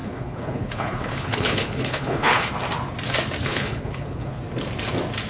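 Crinkling and rustling of a small spice bag being handled and tipped to shake paprika onto a measuring spoon, in irregular crackles, the loudest a little before two and a half seconds in.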